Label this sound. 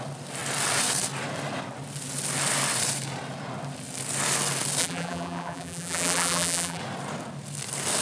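crushed concrete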